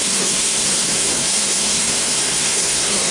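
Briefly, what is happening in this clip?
Steady loud rushing hiss of workshop machinery, with faint voices underneath.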